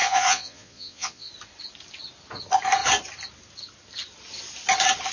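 Metal ladle scraping and knocking against a cooking pan a few times, each knock ringing briefly. A small bird chirps steadily in the background, about three short chirps a second.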